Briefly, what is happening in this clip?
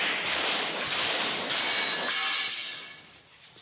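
Pistol fired in two rapid strings of about ten shots each, every shot echoing in a concrete-walled indoor range.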